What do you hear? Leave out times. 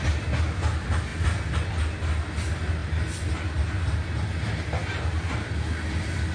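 BNSF coal train's open-top cars rolling steadily past a grade crossing: a continuous low rumble with the clicking of wheels over rail joints.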